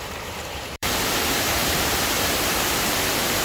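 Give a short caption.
Floodwater rushing and churning over a concrete dam's weir and spillway, a steady noise of falling water.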